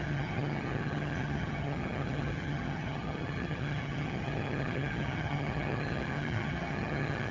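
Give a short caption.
Container freight train's wagons rolling past on the rails.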